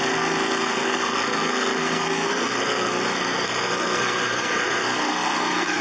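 Mercury outboard motor running steadily under load while towing a tube, with the rush of water along the hull.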